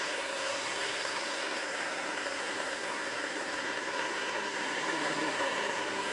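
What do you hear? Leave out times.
Mercedes-Benz SLR Scalextric slot car's small electric motor running steadily with a high whine that swells slightly in places.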